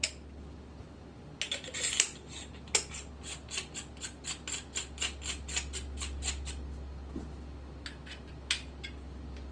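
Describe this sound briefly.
Metal parts of a Ruger Mark IV integral suppressor being handled and put back together: scattered metallic clicks and light clanks.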